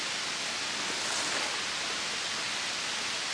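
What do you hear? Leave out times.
Steady, even rushing noise of the outdoor surroundings, with no distinct events standing out.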